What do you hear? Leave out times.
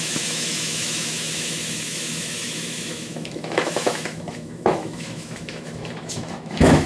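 Kitchen handling sounds while sugar is fetched.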